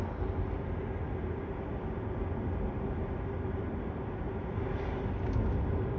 Soundscapes > Urban
A Car Driving While Cars Pass
A car driving while other cars pass. Recorded in Yeovil, Somerset, UK using a Google Pixel 9a phone.
Car, cars, driving, passing, road, roads, street, traffic